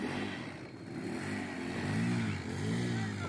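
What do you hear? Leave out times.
Side-by-side UTV engine revving in repeated bursts, the pitch climbing and falling again and again while the machine is stuck in a mud hole.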